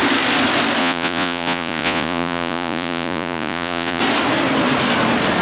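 Hobby stock race cars' engines running loud and steady at racing speed as the pack passes.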